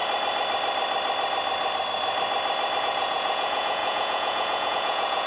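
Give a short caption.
Radio-controlled scale construction machines running.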